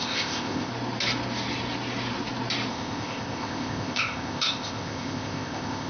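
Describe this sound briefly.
Metal spoon stirring broth in a stainless steel pot, with a few sharp clinks of the spoon against the pot, over a steady low hum.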